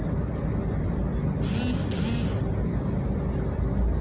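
Steady low rumble of street traffic, with a sharp hiss starting about one and a half seconds in and lasting about a second.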